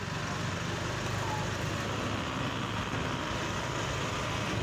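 Motorcycle engine of a tricycle (motorcycle with sidecar) running steadily, heard from inside the sidecar.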